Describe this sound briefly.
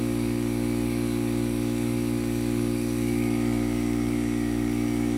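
Craftsman air compressor's electric motor and piston pump running steadily with a loud, even hum, building pressure in the tank.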